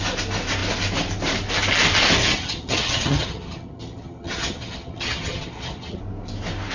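Knife sawing through the crisp, flaky crust of a baked puff-pastry strudel on a baking tray: a run of crackling crunches, loudest about two seconds in.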